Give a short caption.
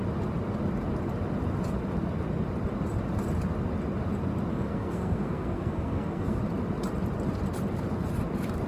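Steady low rumble of an indoor shooting range's ventilation, with a few faint clicks now and then.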